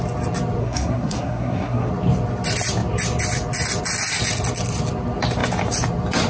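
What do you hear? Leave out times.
Paper envelope being slit open with a small blade and torn.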